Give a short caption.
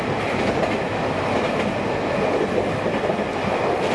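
Local train running at speed, heard from inside the carriage: a steady rumble of wheels on rail, with a few faint clicks over rail joints.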